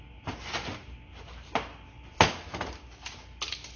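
A series of sharp knocks and clicks from small metal parts and a perforated parts-cleaning basket being handled and set down on a sheet-metal workbench, the loudest knock about two and a half seconds in.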